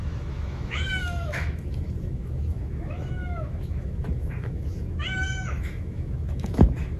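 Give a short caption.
Brown tabby-and-white Exotic Shorthair kitten meowing repeatedly.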